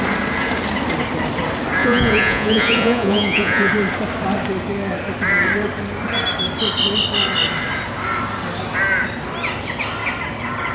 Friston Forest, Cuckmere Valley, East Sussex, UK - Evening crows
Crows and other birds squawking in Friston Forest.
(zoom H4n internal mics)